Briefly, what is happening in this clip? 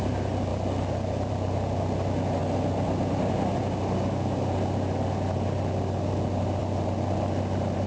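Cabin noise of a Cessna Caravan's single Pratt & Whitney PT6A turboprop and propeller: a loud, steady low drone.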